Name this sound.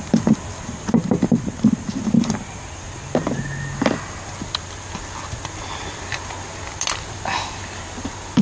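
padlock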